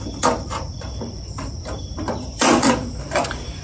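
Hand crimping pliers pressing a gutter end cap against the metal gutter: a few short, sharp metallic clicks, the loudest about two and a half seconds in, as the jaws squeeze a dent into the metal to lock the cap on. Steady high-pitched insect chirring runs underneath.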